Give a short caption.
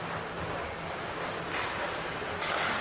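Ice hockey game heard from the stands.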